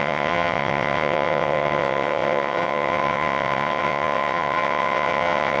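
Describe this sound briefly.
MTH model BNSF diesel locomotive running along three-rail track: a steady mechanical rumble with a constant hum.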